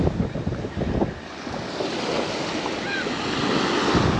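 Wind buffeting the microphone over the steady rush of surf, the rush growing louder about one and a half seconds in.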